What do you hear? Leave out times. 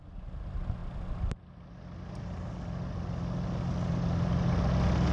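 Piper PA-28 Cherokee Warrior's piston engine running at low power with its propeller turning.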